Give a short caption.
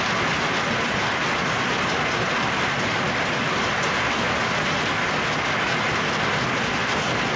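Heavy hail and rain pelting down on leaves and the ground: a loud, steady, dense clatter of countless small impacts that does not let up.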